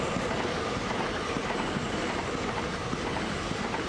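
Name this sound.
crossing bell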